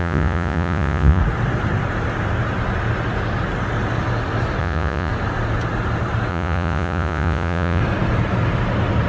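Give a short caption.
Steady road and engine noise heard inside a car's cabin as it drives down a snow-covered mountain road.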